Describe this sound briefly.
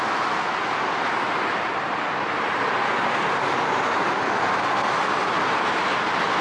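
Avro RJ100's four Honeywell LF507 turbofans at take-off power during the take-off roll: a steady jet roar that swells and eases slowly.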